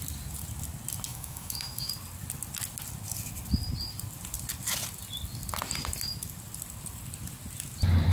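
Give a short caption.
Wood fire crackling with scattered sharp pops.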